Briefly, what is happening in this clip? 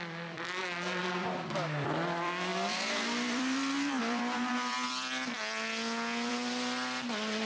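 Racing hatchback engines at full throttle on a hill climb, the pitch climbing steadily through each gear and dropping sharply at the upshifts, several times over.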